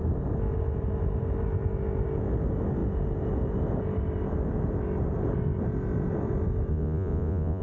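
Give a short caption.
Kawasaki Ninja 250R's parallel-twin engine running under way over a steady rush of wind noise.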